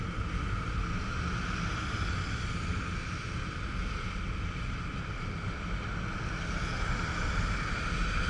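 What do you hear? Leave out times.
Motorcycle in motion on a wet road: a steady engine and wind rumble on the rider's camera microphone, with tyre hiss from the wet surface and a steady high whine over it.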